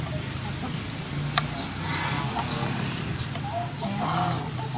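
Chickens clucking, with a metal spoon clinking and scraping in a small ceramic bowl as salt, black pepper and sugar are stirred together.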